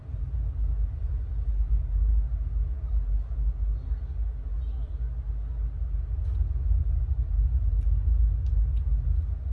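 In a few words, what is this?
rumble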